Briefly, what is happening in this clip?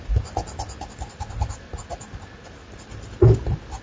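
Drawing tools scratching and rubbing on sketchbook paper in short strokes.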